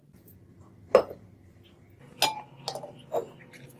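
Laboratory glassware and a plastic funnel being handled on a bench: four sharp clinks and knocks over a couple of seconds.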